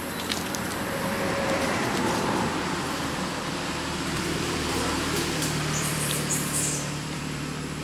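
A motor vehicle's engine and road noise: a steady hum that swells about one and a half seconds in and holds on.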